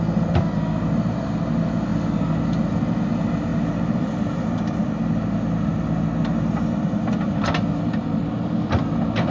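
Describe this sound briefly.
JCB backhoe loader's diesel engine running steadily under load while its rear bucket digs, with scattered sharp knocks and scrapes as the bucket works through soil and stones.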